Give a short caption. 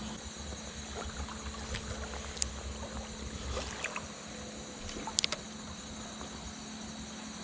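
Fishing tackle being handled.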